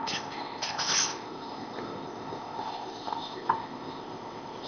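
A metal spoon and stainless steel cookware clinking and scraping: a short clatter about a second in, then two small ringing clinks a little past three seconds.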